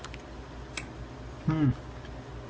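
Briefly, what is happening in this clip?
Close-up chewing of a soft-baked chocolate chip protein cookie.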